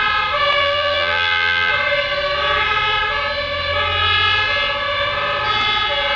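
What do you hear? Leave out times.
Two-tone horns of several German fire engines sounding at once, out of step with each other, over the low rumble of the trucks' engines.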